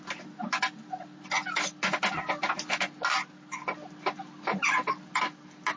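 Oil crackling and popping irregularly under an aval adai (poha adai) frying on a hot dosa tawa, several sharp pops a second, over a faint steady low hum.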